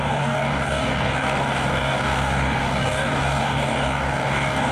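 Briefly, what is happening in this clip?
Diesel engines running steadily as a Komatsu hydraulic excavator digs and loads soil into a six-wheel dump truck standing beside it, with a steady low engine hum throughout.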